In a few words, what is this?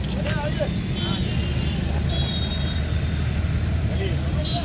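traffic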